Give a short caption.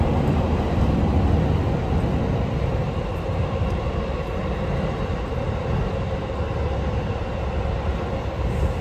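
Train passing close by.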